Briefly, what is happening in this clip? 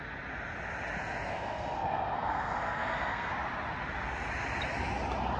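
A vehicle passing by.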